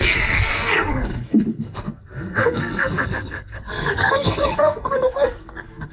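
A cat cries out with a falling pitch as an adult calico swats at a small black kitten, with a brief loud thud about one and a half seconds in. A person laughs in short rhythmic bursts through the middle.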